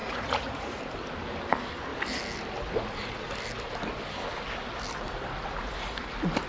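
Shallow water trickling steadily along a concrete drainage canal, with a few sharp clicks and brief rustles of handling close by.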